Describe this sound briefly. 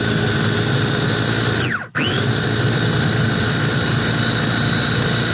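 Electric food chopper's motor chopping tomatoes, potatoes and sausage to a pulp.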